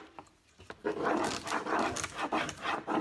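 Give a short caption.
Fast back-and-forth scratchy rubbing of a hand tool on the chalk-painted surface of a fireplace screen, as a rub-on transfer is burnished down or the paint is rubbed back.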